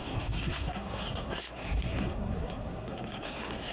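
Origami paper rustling and crinkling as a sheet is handled and creased by hand, with irregular soft crackles and small taps.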